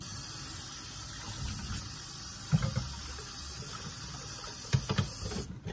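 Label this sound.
kitchen tap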